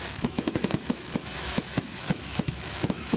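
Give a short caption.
Aerial fireworks display.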